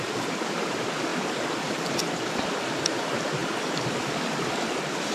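Steady, even rushing background noise of the bush, with a couple of faint ticks about one and a half and two and a half seconds in.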